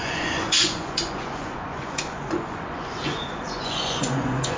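Sharp clicks and knocks, about half a dozen spread over a few seconds, as a CO2 fire extinguisher is handled and set in place by a welding set. The loudest comes about a second in.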